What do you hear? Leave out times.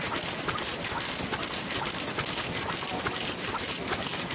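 Old stationary kerosene engines running: a Noda engine and others beside it make a dense, irregular clatter of mechanical clicks and knocks.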